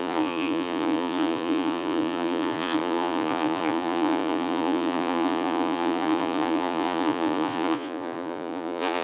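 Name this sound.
drill press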